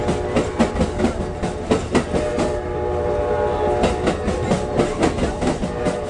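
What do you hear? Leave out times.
Amtrak diesel locomotive's air horn sounding in long blasts with a few short breaks as the passenger train crawls across the diamond.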